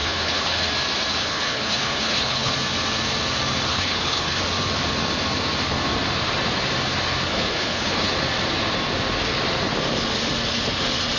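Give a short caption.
Loaded container wagons of a freight train rolling past at speed behind a Class 66 diesel locomotive, a steady noise of wheels on the rails.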